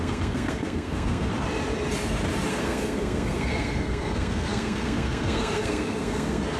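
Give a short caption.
Double-stack container freight train rolling past close by: steel wheels clacking over the rail joints, with faint intermittent wheel squeal.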